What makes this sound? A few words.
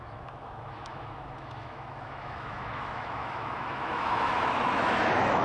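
tractor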